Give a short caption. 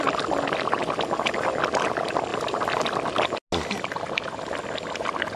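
Curry boiling hard in a pot, a dense, steady bubbling and popping.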